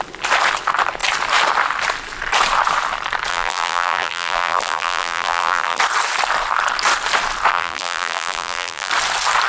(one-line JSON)
{"title": "Keeler, CA, USA - Walking in Bacterial Pond on Owens Lake", "date": "2022-08-25 11:00:00", "description": "Metabolic Studio Sonic Division Archives:\nWalking on edge of bacterial pond on Owens Dry Lake. Recorded with Zoom H4N recorder", "latitude": "36.45", "longitude": "-117.91", "altitude": "1085", "timezone": "America/Los_Angeles"}